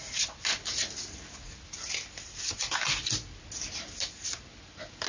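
Tarot cards being handled, shuffled and drawn from the deck: faint, scattered soft flicks and rustles of card stock, a few at a time with quiet gaps between.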